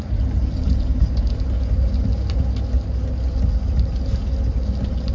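Stylus tracking the lead-in groove of a spinning 45 rpm vinyl single: steady surface noise over a low turntable rumble and hum, with a few faint clicks.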